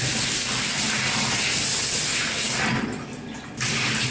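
Water running and splashing as chana dal is rinsed. It stops about three seconds in, with a short second splash near the end.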